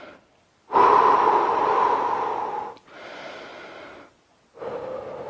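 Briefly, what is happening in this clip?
A man taking slow, deep breaths in and out, heard close on a clip-on microphone: about five breath sounds.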